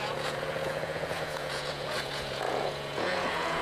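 Motorbike engine running at a steady speed, its pitch easing slightly lower, then changing about three seconds in.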